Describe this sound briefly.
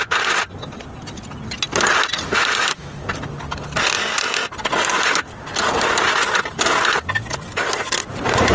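Small hammer tapping quickly and irregularly on a Tonka toy truck's thin pressed-steel cab held against a steel bench vise, beating the metal back into shape.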